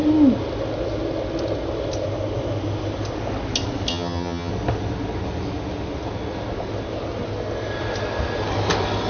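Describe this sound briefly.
Water simmering in a stainless steel pot used as a water bath around a bowl, a steady low bubbling with a few light clicks.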